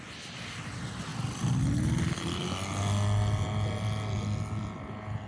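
Saito FG61TS twin-cylinder four-stroke gasoline engine of a Hangar-9 Pitts RC biplane, passing low and climbing away. About two seconds in its note gets louder and rises in pitch, then holds steady and slowly fades near the end.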